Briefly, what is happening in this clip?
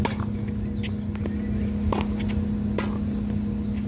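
Tennis balls being hit by racquets and bouncing on a hard court during a rally.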